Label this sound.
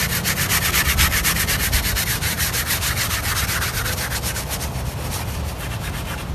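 paintbrush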